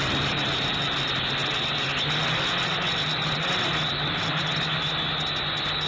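GPToys Aviax F2C quadcopter's motors and propellers whining steadily, heard from the drone's own onboard camera, mixed with wind rush.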